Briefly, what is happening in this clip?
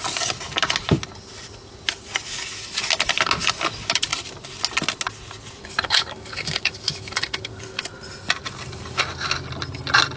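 Clicks, knocks and scrapes of plastic sink-drain parts being handled: the strainer's plastic locknut being unscrewed under the sink, the drain being worked free of the stainless sink basin, and the new strainer parts being handled.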